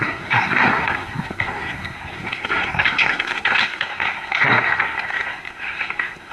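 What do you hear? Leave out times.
Broken stone clattering and tumbling in irregular bursts as rock is worked loose by hand in a stone quarry, with sharp knocks of a hand tool striking rock.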